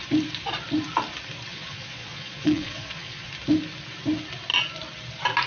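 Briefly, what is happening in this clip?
Chopped onions sizzling in oil in a stainless steel wok, with a metal spatula repeatedly scraping and knocking against the wok and a plate as minced garlic is pushed off into the pan.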